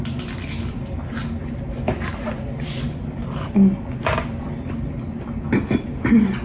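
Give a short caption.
Mouth sounds of eating hard-shell tacos.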